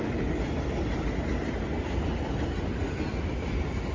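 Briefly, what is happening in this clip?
R179 subway train pulling into an elevated station: a loud rumble of wheels on the rails, with whining, squealing tones that fall in pitch as it brakes.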